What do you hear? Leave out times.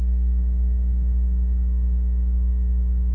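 Steady low electrical mains hum with a faint buzz of overtones above it.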